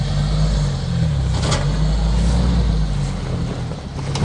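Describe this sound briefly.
Lifted Jeep's engine running at low revs with repeated throttle swells as it crawls over boulders in a rocky washout, with a few sharp knocks.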